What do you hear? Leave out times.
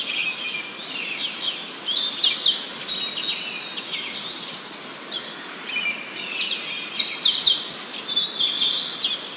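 A chorus of small birds chirping and singing, many quick calls overlapping.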